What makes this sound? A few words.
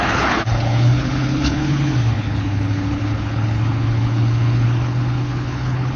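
pressure washer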